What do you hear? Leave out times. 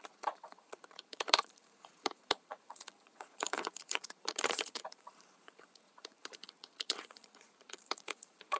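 Crushed Orbeez gel beads being squeezed from a soft plastic icing bag through its nozzle: wet crackling and squelching in irregular spurts, with a few short squeaky squelches.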